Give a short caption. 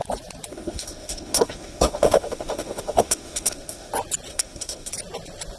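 Pliers nibbling the edges of white sheet-glass strips: irregular sharp clicks and small cracks of glass chipping off.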